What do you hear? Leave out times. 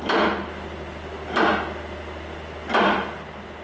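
Mechanism of an electric kinetic painting (belt-driven iron wheels, a metal rod and a swinging wooden stick) at work.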